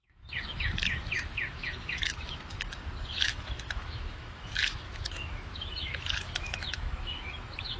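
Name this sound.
birds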